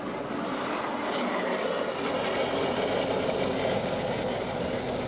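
Model electric train running along its track: a steady whirr and rumble of its motor and wheels on the rails.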